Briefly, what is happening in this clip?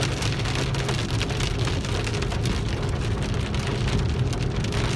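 Rain falling on a car's roof and windshield, heard from inside the moving car as a steady hiss over a continuous low rumble of engine and road noise.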